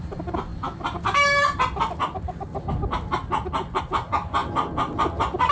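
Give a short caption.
Chickens clucking in a fast, even run of short clucks.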